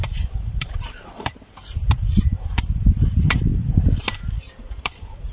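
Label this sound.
hoe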